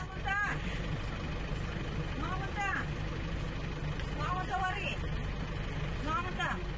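A steady low rumble of a car heard from inside the cabin, with short snatches of conversation over it.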